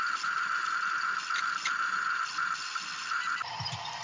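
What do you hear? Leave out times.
Radio-controlled toy excavator's small electric motors and plastic gearbox whining steadily as the arm and bucket move.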